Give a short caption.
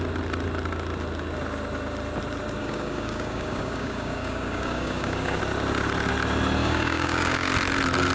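Motorcycle engine running under way, its pitch rising and falling as the bike speeds up and slows through the bends.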